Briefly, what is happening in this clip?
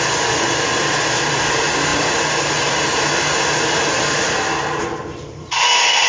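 Commercial popcorn machine running with a steady blower-like whir.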